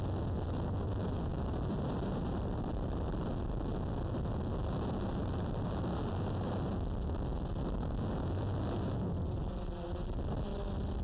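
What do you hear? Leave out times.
Electric motors and propellers of a small radio-controlled drone heard from the camera riding on it: a loud, steady whirring hum with wind rushing over the microphone, so loud that it distorts.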